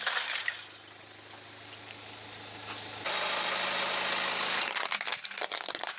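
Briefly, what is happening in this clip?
A car's tyre rolling over plastic toys and crushing them: about five bursts of cracking and crunching plastic, with the car's engine idling steadily between them.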